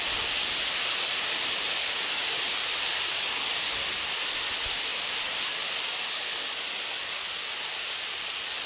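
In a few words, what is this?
ambient noise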